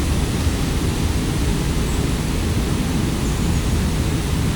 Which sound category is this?
Soundscapes > Nature